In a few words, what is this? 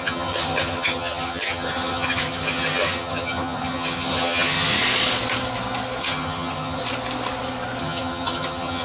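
tool handling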